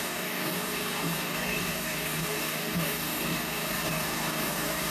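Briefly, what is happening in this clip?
Narrow-gauge railway snowplough train working slowly along a 750 mm track, pushing snow aside with a steady running sound.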